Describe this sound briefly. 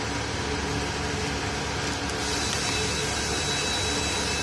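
Steady machinery hum and noise of a car repair workshop.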